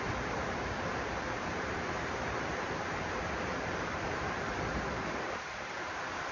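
Tunnel car wash blower dryers running, a loud steady rush of air. About five and a half seconds in, the low rumble drops away.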